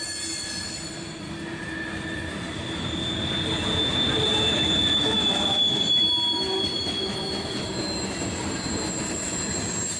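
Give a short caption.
Loaded covered hopper cars of a CSX grain train rolling past at close range: a steady loud rumble of steel wheels on rail, with thin high-pitched squealing tones from the wheels.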